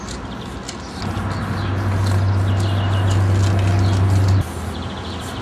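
Aerosol spray-paint cans hissing in short bursts against a brick wall, with birds chirping. A low steady hum runs from about a second in until past the middle.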